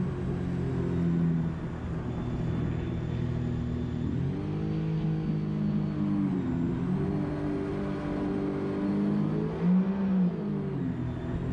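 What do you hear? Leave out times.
Jet-drive outboard motor pushing a boat at speed up a river. Its pitch dips and climbs back a couple of times as the throttle changes, over a steady rush of water and wind.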